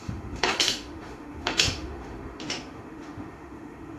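Wooden puzzle pieces knocking and clattering against a wooden puzzle board and the desk top as they are picked up and fitted in: three light knocks about a second apart, the last one fainter.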